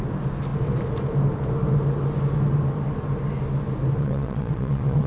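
Steady low rumble of traffic crossing the causeway bridge overhead, carried down through the bridge structure.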